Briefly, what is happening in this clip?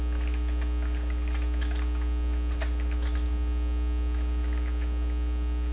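Irregular bursts of typing on a computer keyboard, clicking in short runs with pauses between, over a loud steady electrical mains hum.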